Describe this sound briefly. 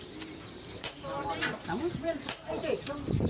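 Sledgehammer blows on a hot-cut chisel held against red-hot tractor-disc steel on an anvil, cutting the steel.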